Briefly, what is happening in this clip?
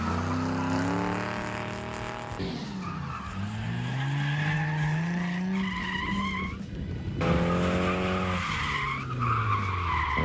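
Drift cars sliding, their engines revving up and down over and over while the tyres squeal in long, steady screeches. The sound changes abruptly several times, as if separate drift passes were cut together.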